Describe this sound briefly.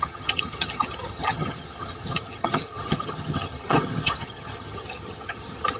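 Scattered light clicks and taps of a screwdriver and metal parts as an old wall clock's brass movement is screwed into its wooden case.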